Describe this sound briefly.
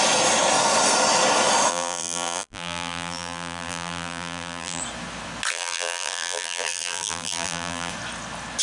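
Handheld gas torch flame hissing steadily as it heats lead in a small steel cup.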